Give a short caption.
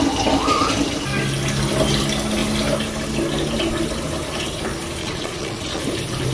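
Water running into a saucepan of cubed aloe vera gel, filling it with a steady splashing rush that gradually gets quieter.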